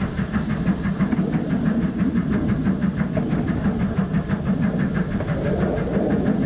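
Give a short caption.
BR Standard Class 5 steam locomotive 73156 running along the line, heard from the engine itself: a steady, loud mix of wheel-on-rail clatter and steam hiss.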